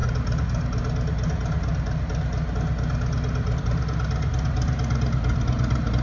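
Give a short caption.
2017 Harley-Davidson Street Glide's Milwaukee-Eight V-twin running through stock headers and Tab Performance aftermarket slip-on mufflers.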